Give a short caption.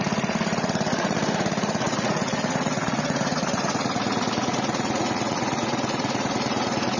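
Honda GX200 single-cylinder four-stroke engine on a water pump running steadily after a rebuild with new piston rings.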